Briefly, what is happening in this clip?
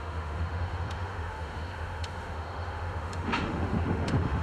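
Freight cars rolling slowly through a rail yard: a steady low rumble of wheels with scattered clicks over the rail joints, and thin squealing tones from the wheels that slowly rise and fall.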